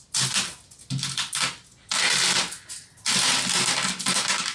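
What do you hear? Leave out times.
Loose coins clinking and rattling as they are sorted and counted by hand, stirred in a plastic bowl and laid on a wooden table: quick runs of sharp clicks broken by short pauses.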